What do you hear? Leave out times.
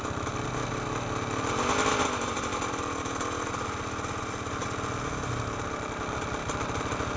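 Trail motorcycle engine running at low revs, with a few brief rises in revs.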